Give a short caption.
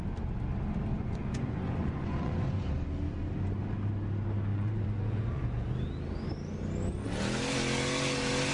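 Turbocharged LS1 V8 in a Holden VY Commodore SS, heard inside the cabin.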